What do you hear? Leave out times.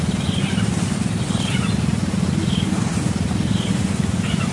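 Steady outdoor background noise with scattered short, high chirps throughout.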